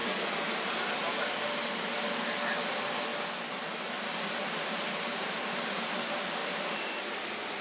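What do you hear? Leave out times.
Air-cleaning unit's fan running: a loud, even rush of air with a faint steady hum under it.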